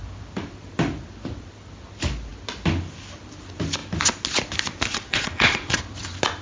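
A deck of tarot cards being shuffled by hand: a few scattered card clicks at first, then rapid card clicks from about halfway through.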